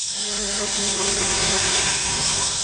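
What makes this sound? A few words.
buzz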